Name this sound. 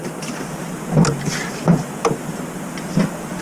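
car door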